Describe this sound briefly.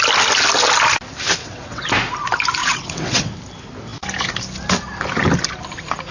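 Water splashing and dripping as lettuce leaves are washed by hand in a basin of water and lifted out, with irregular clicks and a couple of dull thumps.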